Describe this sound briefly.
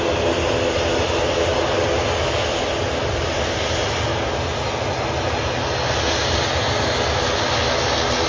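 ATR 72 twin-turboprop airliner running its engines as it rolls along the runway on departure: a steady propeller drone with a row of humming tones over a wide rush of noise.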